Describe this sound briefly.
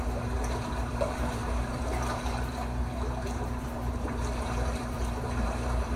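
Water trickling and bubbling steadily from an aquarium video playing on a TV, with a steady low hum underneath.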